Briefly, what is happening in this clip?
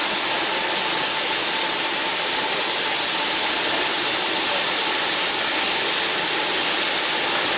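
LMS Ivatt Class 2MT 2-6-0 steam locomotive No. 46521 moving slowly forward with a steady hiss of escaping steam, with a couple of faint clicks.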